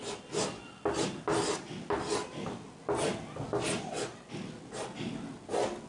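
Chalk on a blackboard: faint, short, irregular scratching strokes of drawing lines and rings.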